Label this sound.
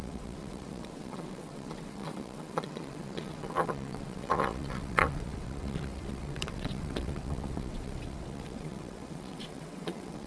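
fishing tackle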